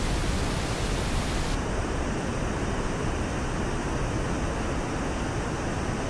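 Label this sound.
pink noise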